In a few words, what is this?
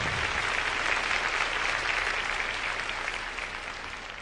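crowd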